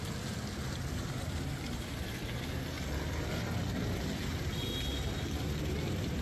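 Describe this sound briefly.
Night-time traffic ambience of a busy city square: a steady rumble of cars and buses that swells as vehicles pass, mixed with the splash of a fountain's water jet falling into its stone basin.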